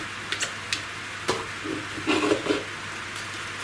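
Sphagnum moss rustling and crackling as it is pushed by hand into a clear plastic pot, with scattered light clicks and a busier patch of rustling about two seconds in.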